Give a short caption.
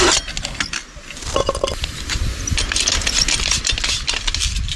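Cooking gear being handled: a string of short clinks, knocks and scrapes of pans, dishes and utensils, made while setting up to crumb and fry fish.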